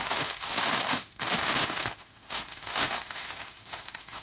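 Plastic packaging of a cross-stitch kit crinkling as it is handled and opened to take the printed canvas out: a run of rustles with a short lull about two seconds in.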